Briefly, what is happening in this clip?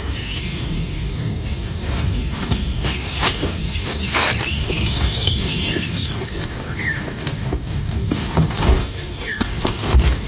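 Air hissing out of a mountain bike's rear tyre valve as the tyre is let down.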